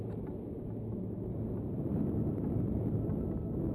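Wind rushing and buffeting over the camera microphone during a tandem paraglider flight, a steady low rumble.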